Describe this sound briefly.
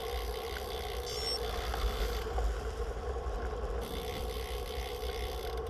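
Wind rushing over a bicycle-mounted camera's microphone with deep buffeting, and road-bike tyres rolling over a paved surface.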